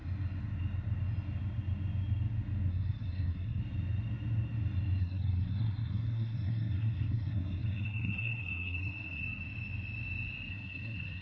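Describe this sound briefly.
Freight train rumbling past.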